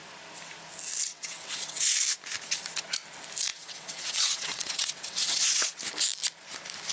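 Stiff clear plastic of a Pokémon card blister pack crackling and crinkling in irregular bursts as it is worked open by hand, starting about a second in.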